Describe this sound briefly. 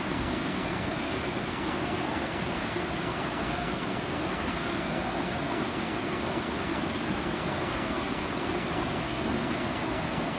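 Rushing water of an indoor surf simulator's sheet wave, a steady, unbroken rush of water pumped over the ride surface.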